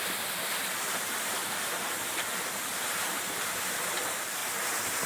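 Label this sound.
rushing water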